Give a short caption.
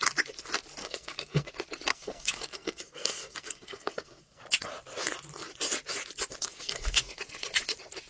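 Close-miked eating sounds of a spicy, saucy meat dish: chewing and wet lip-smacking in an irregular run of clicks and smacks.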